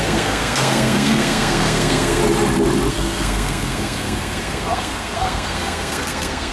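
BMW M4 GTS's twin-turbo straight-six running at low revs as the car rolls slowly past close by. It is loudest about one to three seconds in, then eases off as it moves away.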